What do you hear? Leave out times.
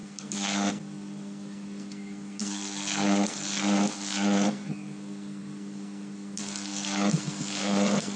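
High-voltage transformer humming steadily, with electric arcs crackling across its horn-gap electrodes.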